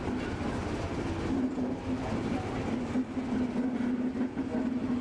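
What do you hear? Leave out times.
Class 73 electro-diesel locomotive passing close by at low speed with its coaches: a steady mechanical drone over the continuous rumble and clatter of wheels on the rails.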